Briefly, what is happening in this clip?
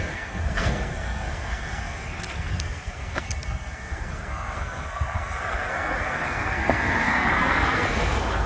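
A road vehicle passing.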